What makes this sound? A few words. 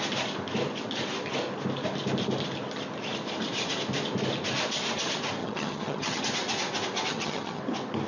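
paintbrush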